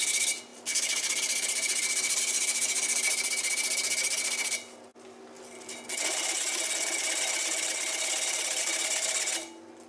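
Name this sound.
power tool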